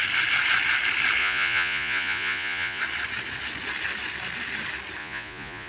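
Rice grains poured from a metal bowl in front of an electric fan, streaming down onto a plastic tarpaulin as it is winnowed: a steady pattering hiss that starts suddenly and slowly fades toward the end.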